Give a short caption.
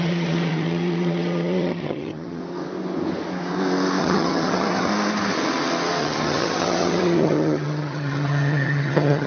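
Mitsubishi Lancer Evo's turbocharged four-cylinder engine at racing revs on a hill-climb course, its pitch repeatedly rising under acceleration and dropping at each gear change and for each bend.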